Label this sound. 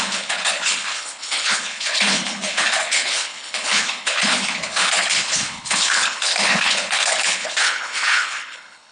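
footsteps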